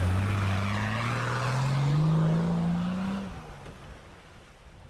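Off-road SUV engine pulling hard through a deep river ford, its pitch rising steadily as it revs, over water rushing and splashing around the body. The sound drops away suddenly about three and a half seconds in.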